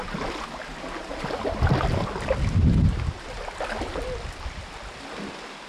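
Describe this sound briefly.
Kayak paddle blades dipping and splashing in calm river water, with water lapping along an inflatable kayak's hull. The strokes come irregularly.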